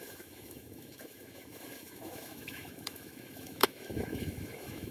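Wind buffeting the microphone over water lapping against a concrete wall, with gusts swelling in the last second or so. A single sharp click about four seconds in.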